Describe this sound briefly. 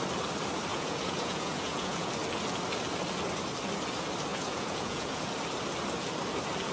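Rain falling steadily, a dense, even patter of drops that holds the same strength throughout.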